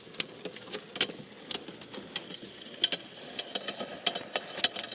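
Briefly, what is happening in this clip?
Inclined spiral feed auger turning through wood chips: a steady scraping rustle with frequent sharp ticks and clicks as the chips rattle against the spiral and its housing.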